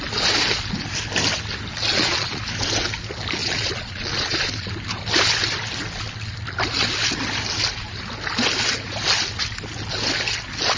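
Shallow seawater sloshing and splashing in repeated surges about every second or so, over a steady low hum.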